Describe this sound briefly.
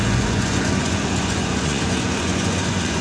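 ZiU-682G trolleybus heard from inside: a steady electrical hum with faint high whining tones from its electric machinery.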